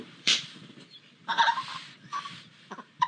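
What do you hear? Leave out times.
Several people laughing hysterically.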